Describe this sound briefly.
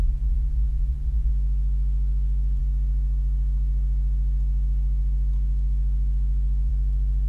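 Steady low electrical hum with a stack of even overtones, unchanging throughout: mains hum picked up by the recording.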